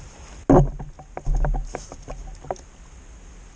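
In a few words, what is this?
fish splash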